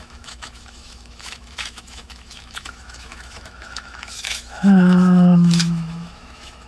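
Paper cut-outs being flicked through and shuffled by hand, with faint rustles and light taps. About four and a half seconds in, a woman gives a long, steady hummed "hmm" lasting over a second, the loudest sound here.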